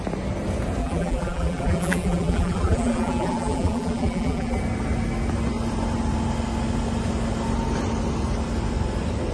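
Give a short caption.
Kawasaki C151 MRT train standing at an underground platform with its doors open.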